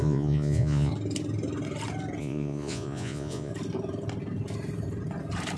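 A boat engine running steadily at a low, even pitch, easing a little about a second in, with a few light clicks and knocks over it.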